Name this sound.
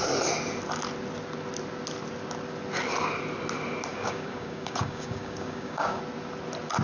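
slime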